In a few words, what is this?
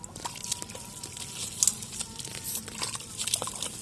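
water splashing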